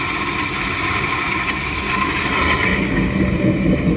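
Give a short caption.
San Francisco cable car haul cable running through its underground conduit and over its pulleys: a steady mechanical rumble with a constant high whine.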